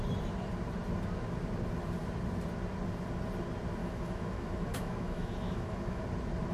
Guanshan Township, Taitung County - In train carriage
In train carriage, To Guanshan Station
Zoom H2n MS+ XY